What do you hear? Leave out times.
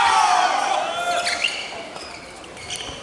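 Badminton play in a large sports hall: scattered sharp clicks of rackets striking shuttlecocks and shoes on the wooden court, over unintelligible chatter and players' calls.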